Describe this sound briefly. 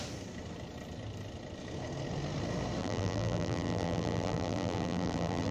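Mercedes-Benz O305 city bus from 1985 with its OM407 six-cylinder diesel engine, running and driving, heard on board. The engine note rises and falls.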